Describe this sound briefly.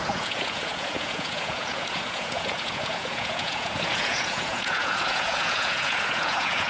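Wet sloshing and squelching of raw beef liver pieces being mixed in their liquid in a clay pot, louder in several stretches.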